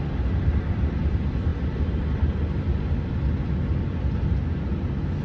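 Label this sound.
car wind noise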